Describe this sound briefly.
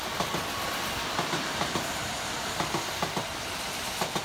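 Container freight train rolling past below, its wheels clattering over rail joints with a thin, steady high ringing.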